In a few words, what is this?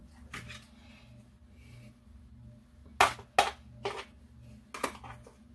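spoon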